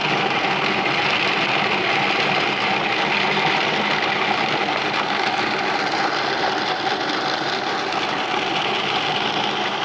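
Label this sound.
food processor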